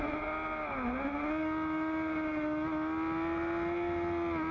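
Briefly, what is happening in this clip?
High-revving sport motorcycle engine at speed on track, heard from on board with wind rush.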